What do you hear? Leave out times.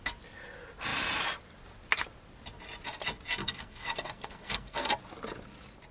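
A few sharp clicks.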